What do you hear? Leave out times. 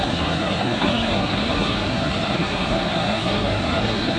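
JCB 4DX backhoe loader's diesel engine running steadily while the backhoe arm and loader are worked. Faint whining tones come and go over the engine sound.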